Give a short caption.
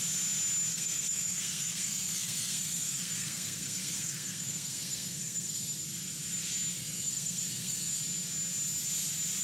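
Marine One, a Sikorsky VH-3 Sea King helicopter, running on the ground with its twin turboshaft engines: a steady high turbine whine over a low rumble.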